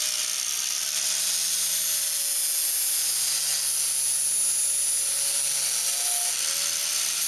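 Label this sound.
angle grinder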